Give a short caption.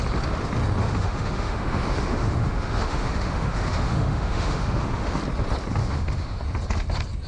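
Wind buffeting a GoPro's microphone on a downhill mountain bike at race speed, with the tyres rumbling over dirt and the bike rattling.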